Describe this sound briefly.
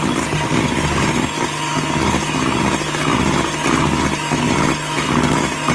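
Electric hand mixer running steadily, its beaters working sifted flour and cocoa powder into brownie batter in a steel bowl.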